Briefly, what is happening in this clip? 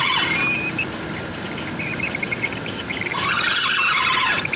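Fishing reel working while a catfish is fought on a bent rod: several short spurts of rapid clicking and buzzing, with fainter whirring between them.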